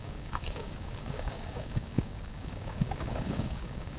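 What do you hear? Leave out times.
Paddling a sit-on-top kayak: the paddle dipping and splashing in the water.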